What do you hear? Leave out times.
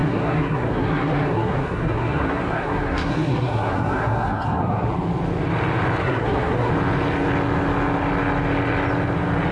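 Police MD 500-type helicopter flying low overhead.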